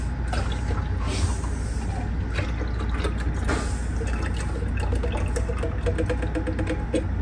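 Evaporated milk poured from a can into a glass jar of horchata: a stream of liquid running into liquid, with small clicks of the can against the jar rim.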